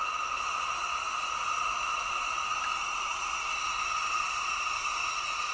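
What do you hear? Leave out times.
Gas burner hissing steadily into the fire tube of a small live-steam model boiler, with no chuff from the engine. The little oscillating engine is not running: the burner looks too weak to raise enough steam.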